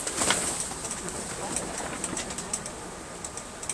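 Morse key being worked by hand to send CW, its contacts making quick, irregular clicks, with a louder rustle about half a second in.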